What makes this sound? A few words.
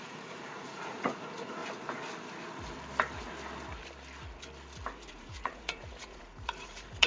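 sizzling pan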